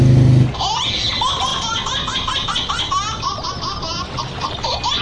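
High-pitched laughter in quick repeated peals, starting under a second in, after a loud low steady hum cuts off abruptly.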